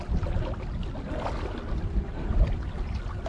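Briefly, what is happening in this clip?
Water sloshing and gurgling along the hull of a small sailing yacht under way, over a steady low rumble.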